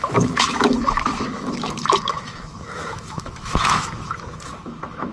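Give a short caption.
Wet water weed being handled and sorted on a woven bamboo basket: irregular soft rustling with trickles and drips of water, and a couple of sharp clicks.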